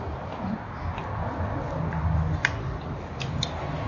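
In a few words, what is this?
chewing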